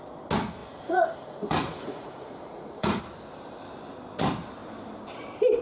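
A consumer firework sold as making no bangs going off with four sharp bangs, about one to one and a half seconds apart.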